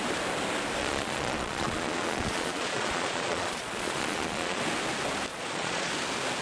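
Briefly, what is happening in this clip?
Whitewater rapids rushing and churning steadily around a raft.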